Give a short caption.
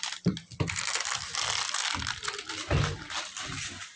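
Rustling and crinkling handling noise from a phone rubbing against a cotton shirt as it is carried and moved, with a few muffled bumps.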